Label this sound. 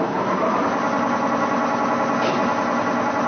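lathe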